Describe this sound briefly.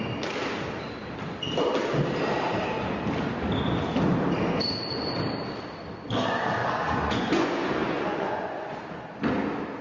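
Squash rally.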